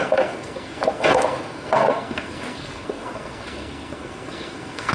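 Hard plastic knocking and clattering as an engine's plastic air intake duct and its hose are worked loose and lifted off. There are several sharp knocks in the first two seconds, then a pause, then another knock near the end.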